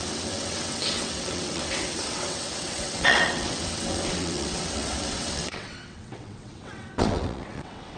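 Water running from a washroom tap into the sink, a steady hiss with a sharp knock about three seconds in. The hiss stops about five and a half seconds in, and a single thud follows about a second later.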